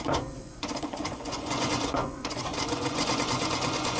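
Zoje ZJ9703AR-D4J/02 industrial sewing machine stitching in quick short runs, a fast even ticking of the needle, while hemming a tiny double-folded sleeve edge. A sharp clack sounds near the start and another about two seconds in, where the stitching briefly stops.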